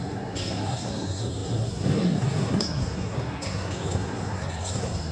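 Football being kicked and bouncing during match play, with players' feet scuffing. A louder thud a little over two seconds in, and a short sharp squeak a moment later.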